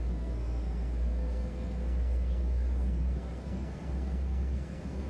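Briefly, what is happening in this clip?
Cabin noise of an Embraer E190 climbing out, from a window seat.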